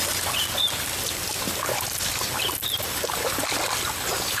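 Light splashing, dripping and rustling as hands pluck water clover from shallow water, with a few short bird chirps.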